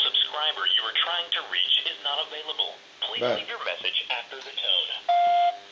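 A voicemail greeting playing over a phone line through a handset speaker held near the microphone, with a thin, narrow-sounding recorded voice. About five seconds in it ends with the answering system's beep, one steady tone lasting about half a second and louder than the voice.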